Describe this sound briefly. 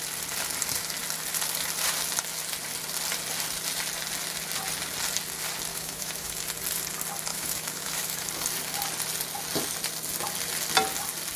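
Pad thai rice noodles, tofu and garlic chives sizzling in a hot nonstick wok, with a steady hiss while a spatula and fork toss and scrape them.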